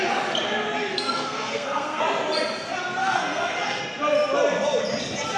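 Indoor basketball game sounds echoing in a large gym: a basketball dribbling on the hardwood floor, short high sneaker squeaks, and players and spectators talking.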